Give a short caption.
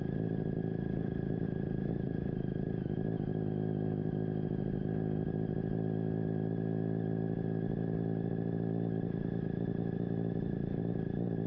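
Motorcycle engine running steadily at low speed, heard close up from a camera mounted on the bike.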